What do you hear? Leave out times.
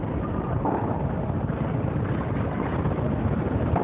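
Tennis rackets striking the ball during a doubles rally.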